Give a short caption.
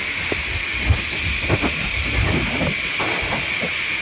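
Shower water spraying, a steady hiss.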